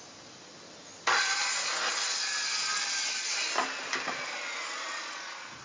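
DeWalt corded circular saw starting about a second in and cutting through a strip of OSB, loud for a couple of seconds, then running on more quietly as the blade winds down after the cut. A few wooden knocks near the end as the cut-off OSB strip is handled.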